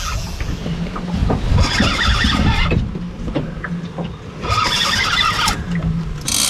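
Spinning reel's drag buzzing in two bursts of about a second as a hooked fish pulls line against the bent rod.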